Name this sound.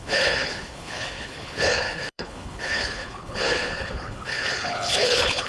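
breathing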